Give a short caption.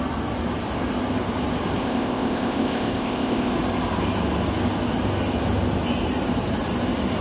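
Madrid Metro electric train running on Line 5: wheel-and-rail running noise with a steady motor hum.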